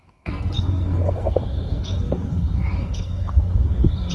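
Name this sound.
bird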